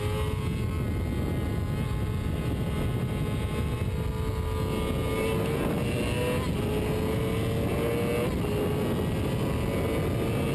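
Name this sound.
motorcycle engine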